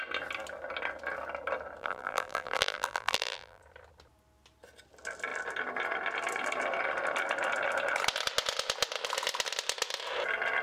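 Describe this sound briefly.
Marbles rolling down the wavy grooves of a wooden HABA double-slope marble run and clattering out onto a hard floor.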